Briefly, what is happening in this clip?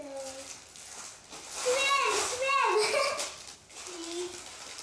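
Young children's voices chattering and exclaiming in short bursts, with the crinkle of plastic candy wrappers and bags being handled between them.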